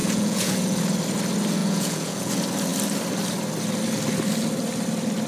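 Small motorboat's engine running at a steady speed, an even hum with no change in pitch, under a wash of water and wind noise.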